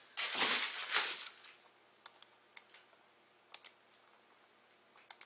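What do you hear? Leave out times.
Computer keyboard being typed on.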